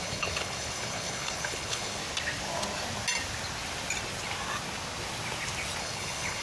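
Metal spoons and forks clicking and scraping on ceramic plates during a meal: a handful of separate sharp clinks, the loudest about three seconds in, over a steady background hiss.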